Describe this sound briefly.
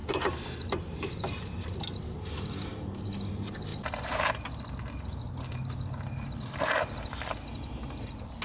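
3/8-inch drive ratchet with a 15 mm socket tightening a front brake caliper bolt: ratchet clicking on the back swings, with a few sharp metal clicks and knocks.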